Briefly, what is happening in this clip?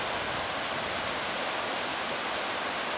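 A steady, even rushing noise with no distinct events, holding a constant level throughout.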